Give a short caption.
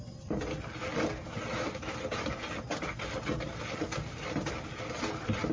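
Stick blender shaft being stirred by hand through oil in a plastic bucket.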